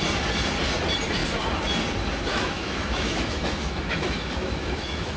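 Amusement-park railroad train running along the track, heard from aboard: a steady rumble of wheels on rail, with occasional clacks.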